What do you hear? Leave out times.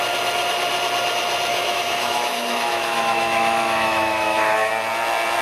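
Angle grinder with a cutoff wheel running at full speed and cutting through a plastic fender flare.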